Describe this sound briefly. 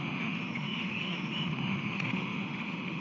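Steady rain falling on the nest platform and the camera, a continuous hiss scattered with fine drop ticks.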